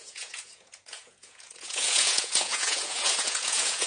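Small plastic bags of diamond-painting drills crinkling as they are handled and counted, fainter at first and louder from about two seconds in.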